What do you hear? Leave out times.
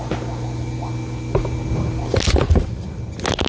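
A quiet steady hum.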